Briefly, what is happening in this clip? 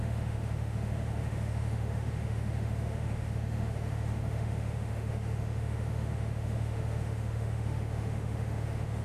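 Tractor engine running steadily under load as it pulls a single-furrow plough through hard grass sod, with a strong low hum.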